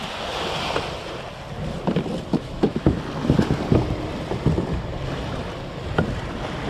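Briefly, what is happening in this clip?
Small surf washing up a sandy beach with wind buffeting the microphone, and scattered knocks and bumps from the kayak and its gear.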